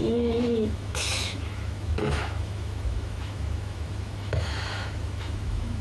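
A child's voice sounding out letters from a Dutch reading sheet one at a time: a held vowel at first, then a short hiss and a few brief, soft sounds with pauses between.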